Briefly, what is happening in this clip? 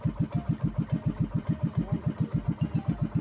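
Outrigger boat (bangka) engine running at a steady cruising speed, with a loud, even train of rapid exhaust beats.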